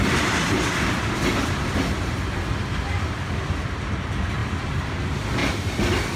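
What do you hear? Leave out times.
Freight train of covered hoppers and tank cars rolling past close by: a steady low rumble with wheels clacking over the rail joints, and two louder spells of high hissing from the wheels.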